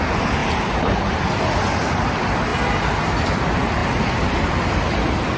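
Steady city street traffic noise, with a single sharp knock about a second in.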